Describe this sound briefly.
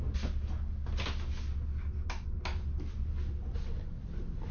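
Scattered light knocks and clicks of footsteps and handling in a travel-trailer bunk room, over a steady low hum.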